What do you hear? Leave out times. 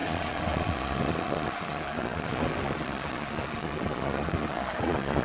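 Road and engine noise inside a moving vehicle.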